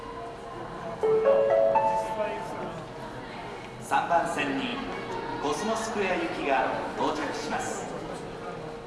Osaka, Morinomiya subway station, platform - passengers gathering at the platform
cheerful conversations and machine whine. train arriving shortly. some announcements are made in female voice some in male. then convey different kind of information so it's easier to pick up the information you are looking for. train announced by a chime bell sound.